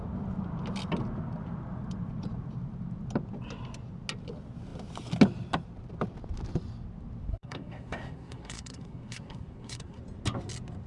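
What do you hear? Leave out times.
Irregular metallic clicks and clinks of a ratchet and socket working a bolt as the power steering rack is bolted back in.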